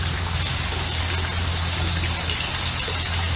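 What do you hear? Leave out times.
Creek water trickling and rippling.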